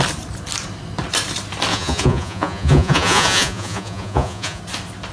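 Knife cutting a block of butter into cubes on a cutting board: irregular knocks and taps of the blade against the board, with a short rustle a little after three seconds in.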